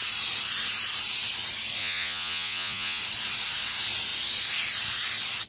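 Aerosol can of coconut oil cooking spray hissing steadily as it coats a frying pan, cutting off suddenly near the end.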